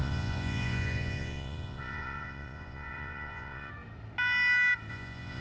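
Police motorcycle engine passing close by, then a two-tone siren sounding in alternating notes from about two seconds in, with one louder, brief blast about three quarters of the way through.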